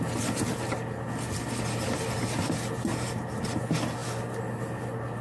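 Wooden spoon stirring flour and water into a shaggy pizza dough in a glass bowl: soft, scratchy scraping, with a few sharp taps around the middle.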